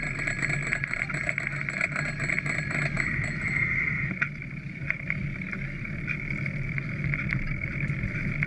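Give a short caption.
Steady rushing noise of a bicycle being ridden along wet roads: tyre hiss on the wet surface and wind on the microphone.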